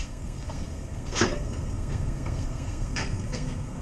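Footsteps going down stairs and onto a floor: a few irregular knocks and clicks, the loudest about one and a half seconds in. Under them runs the steady low rumble of a ship's engines.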